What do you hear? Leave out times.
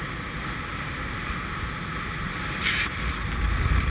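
Airflow rushing over the camera's microphone in paraglider flight.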